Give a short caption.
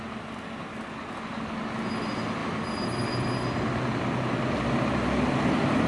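Diesel engines of heavy Scania fire engines, a turntable ladder truck and a rescue pumper, pulling out and accelerating past with a low rumble.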